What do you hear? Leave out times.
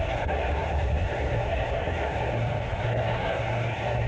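Small waves washing onto a sandy beach, a steady wash of water noise over a low rumble.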